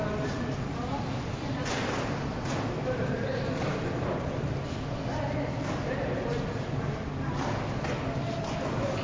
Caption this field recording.
Garibaldi metro station (internal microphones on Tascam DR-40)